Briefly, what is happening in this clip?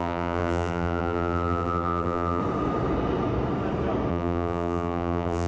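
New York City subway train pulling into the station: the rumble of the stainless-steel cars rolls in and grows louder as they pass close, with a whine that glides down in pitch as the train slows.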